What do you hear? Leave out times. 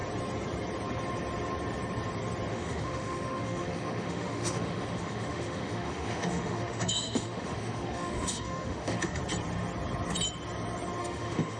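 Metal chips briquetting press running, its hydraulic power unit giving a steady mechanical hum with several held tones.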